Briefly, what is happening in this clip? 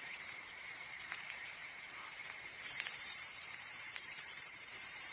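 Steady high-pitched chorus of insects, with scattered small crackles and pops from a smouldering fire of dry grass, dead leaves and twigs.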